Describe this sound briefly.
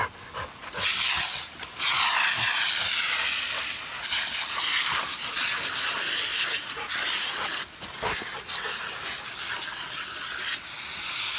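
Lawn sprinkler hissing as it sprays a jet of water, the hiss breaking off briefly and coming back again and again.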